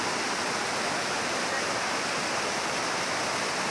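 Water pouring over a tank's overflow weir and churning in the channel below: a steady, loud rush of white water, the sign of the tank full and spilling over.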